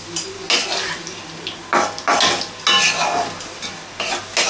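Wooden spatula stirring and turning chunks of elephant foot yam and potato in a thick, nearly dry curry in a non-stick kadai, giving a string of irregular scrapes and light knocks against the pan.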